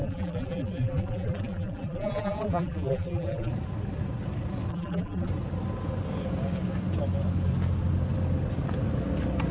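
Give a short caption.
A steady low rumbling noise, with people's voices talking at times behind it.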